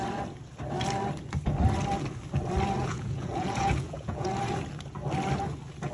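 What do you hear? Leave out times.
Top-loading washing machine agitating a sudsy load.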